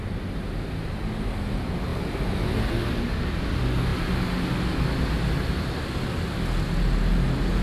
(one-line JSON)
{"title": "Rui’an St., Da’an Dist., Taipei City - walking in the Street", "date": "2015-07-30 16:57:00", "description": "Walking through the small alley, Then went into the MRT station, Traffic Sound", "latitude": "25.03", "longitude": "121.54", "altitude": "23", "timezone": "Asia/Taipei"}